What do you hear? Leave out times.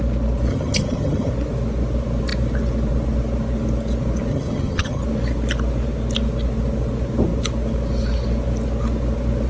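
Close chewing and wet mouth clicks of someone eating pomelo segments, small soft clicks scattered unevenly throughout. Under it runs a steady low hum.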